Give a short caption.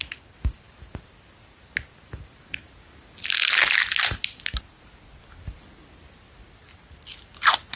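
Packaging being torn open by hand.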